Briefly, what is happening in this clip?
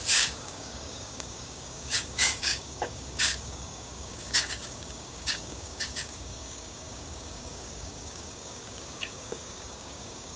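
Cooking sounds at a portable gas stove: sharp crinkles and clicks of meal-kit packaging and utensils around a stainless mess tin of broth, with light dripping and pouring.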